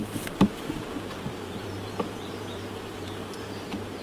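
Honey bees buzzing around an open hive, a steady hum. A few light knocks come from the wooden frames being handled, near the start and about two seconds in.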